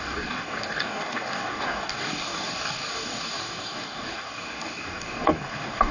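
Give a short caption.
Underwater sound heard through a GoPro housing: a scuba diver's regulator breathing, with a burst of hiss several times and a steady crackling haze in between.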